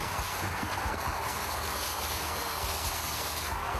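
Steady noise of heavy site machinery running, an even rumble with a dense hiss above it and no change in level.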